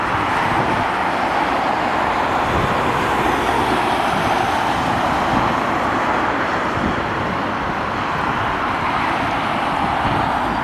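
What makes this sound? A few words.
jet engine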